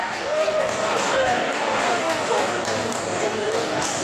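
Background voices of spectators and competitors chattering in a large sports hall, with several sharp knocks in the second half.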